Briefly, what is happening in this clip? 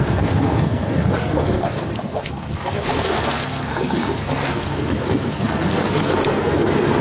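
Water rushing and splashing around a moving ship: a steady wash of noise with small irregular splashes.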